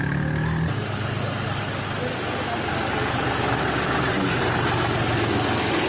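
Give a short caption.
John Deere 5050D tractor's three-cylinder diesel engine running.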